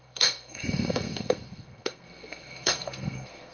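Hand tools and cable being handled on a switchboard back plate: a sharp click about half a second in, a low rustle, then three more single clicks.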